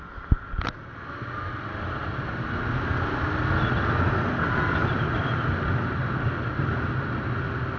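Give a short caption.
Suzuki Bandit motorcycle's inline-four engine running on the move, with wind rushing over the microphone.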